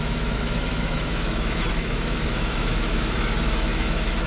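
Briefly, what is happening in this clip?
New Holland TN70 tractor's diesel engine running steadily while tilling, heard from inside the cab.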